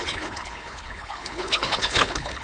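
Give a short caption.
Creek water trickling.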